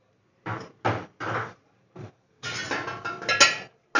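A metal spoon knocking and scraping against a metal cooking pot in a series of short clinks, with a louder ringing clang near the end.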